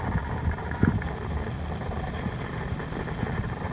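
Muffled low rumble of water moving around a hand-held camera submerged in a pond, with small handling bumps and one louder knock about a second in.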